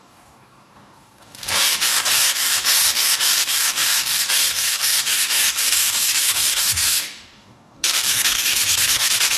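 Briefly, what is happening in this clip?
Rapid back-and-forth hand sanding of a rusty steel bread-cutter blade.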